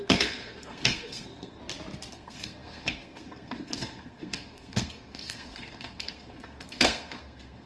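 Irregular clicks and knocks of things being handled in a kitchen, with sharper knocks about half a second in, at a second and a half, and near the end.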